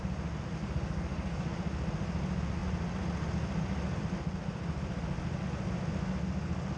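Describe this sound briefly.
Go-kart engines idling together on the starting grid: a steady, continuous low drone.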